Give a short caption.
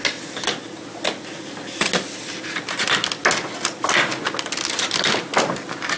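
Thin plastic reflector sheet of an LCD TV backlight being lifted off the LED strips, crackling and clicking irregularly as it flexes and catches on the LED lenses.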